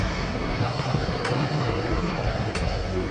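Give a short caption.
Jet engines of a Delta Boeing 757 running with a steady, loud rumble and rush as the airliner rolls along the runway.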